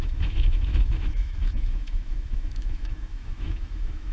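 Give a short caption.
Wind buffeting the microphone: a low, unsteady rumble.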